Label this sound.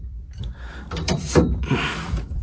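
pneumatic actuator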